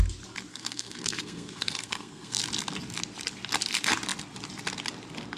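Foil wrapper of a 2000 Bowman football card pack crinkling and tearing as it is pulled open by hand, in a rapid run of crackles. A single heavy thump comes just after the start and is the loudest sound.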